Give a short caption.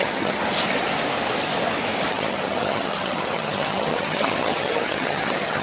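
Creek water rushing steadily over a shallow rocky bed.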